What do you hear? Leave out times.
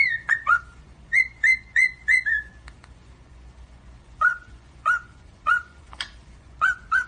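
Parrot whistling a tune in short, clear notes, in quick phrases that rise and fall.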